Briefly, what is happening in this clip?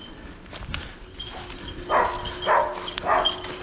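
Hunting hound barking repeatedly.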